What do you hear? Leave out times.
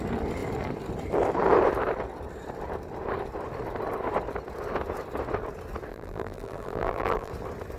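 Wind and road noise while riding a road bike on asphalt: a steady rushing noise.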